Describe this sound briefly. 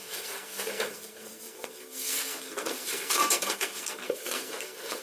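Rustling and irregular clinks and knocks of camping gear being handled and stuffed into a fabric rucksack, over a faint steady hum.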